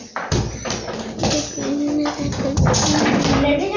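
People talking, with a few sharp knocks or taps in between.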